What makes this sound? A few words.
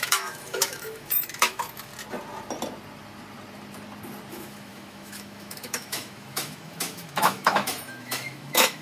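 lathe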